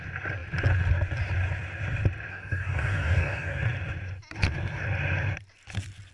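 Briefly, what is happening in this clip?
GT snow racer sled's runners rumbling and scraping over snow, heard through a GoPro housing mounted on the sled. The sound is steady.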